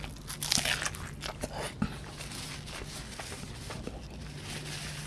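A bite into a beef Wellington's puff-pastry crust at the start, then chewing with small crackles of pastry over the next couple of seconds, growing quieter.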